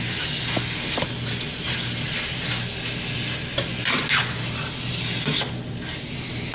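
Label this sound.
stirring pot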